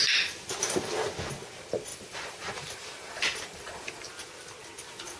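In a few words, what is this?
dog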